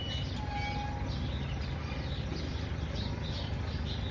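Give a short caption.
Domestic geese and ducks honking and calling in a farmyard pen.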